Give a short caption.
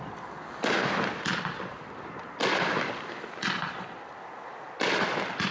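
Aqua Thunder, a 16-shot 500-gram consumer firework cake, firing shot after shot.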